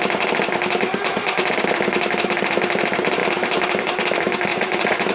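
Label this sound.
foam blaster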